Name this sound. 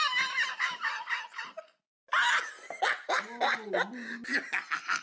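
laughter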